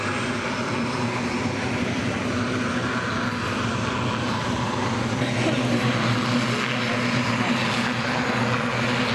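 RAF Short Tucano T1 trainer taxiing, its single Garrett turboprop engine and propeller running in a steady, even drone.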